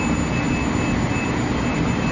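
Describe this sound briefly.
Induction quenching and tempering line for steel bar running: a steady machine hum with two constant high-pitched whines over it.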